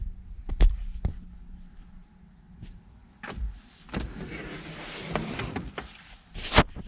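Handling noise around a car's interior and door: a few short knocks and clicks, a stretch of rustling and rubbing, then one sharp click near the end.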